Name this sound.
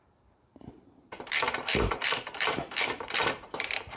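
ratchet wrench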